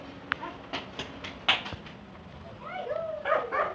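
A dog yipping and barking in short arched cries, trailing off at the start and coming again as a quick run of yips about two and a half seconds in. Between them come a few sharp plastic clicks and taps as the fibre headlight mask is handled.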